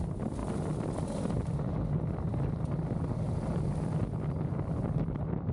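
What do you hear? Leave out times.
KTM adventure motorcycle engine running steadily at riding speed on a gravel road, with heavy wind noise on the microphone.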